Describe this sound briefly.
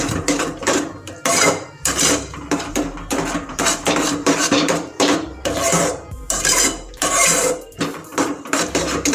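Steel spatula stirring and scraping a thick, cooking semolina mixture (rava pak) around a steel kadai, with frequent clinks of metal on the pan.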